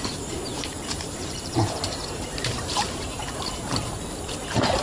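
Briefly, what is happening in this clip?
Water splashing and gurgling as a clay pot is lowered on a rope and dipped into a pond to fill it, with birds chirping in the background.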